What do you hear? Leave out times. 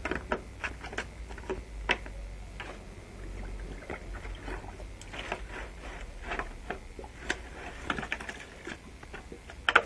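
Cut-open plastic jug knocked, scraped and clattered by a pitbull puppy pawing and mouthing at it.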